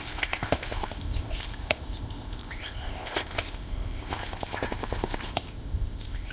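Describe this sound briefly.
A topwater lure is twitched and reeled in on a baitcasting reel, giving scattered sharp clicks and small splashes on the water.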